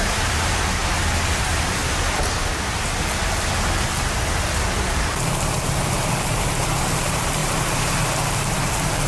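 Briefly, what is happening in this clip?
Heavy rain pouring down steadily onto wet concrete.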